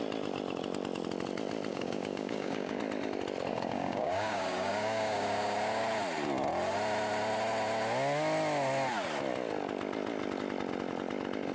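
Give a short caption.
Two-stroke chainsaw running while cutting saplings and brush. Its engine is revved up and let fall back several times.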